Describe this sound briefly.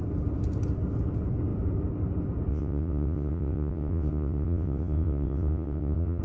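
Running sound of a diesel limited express railcar heard from inside the passenger cabin: a steady low engine drone and the rumble of wheels on rail.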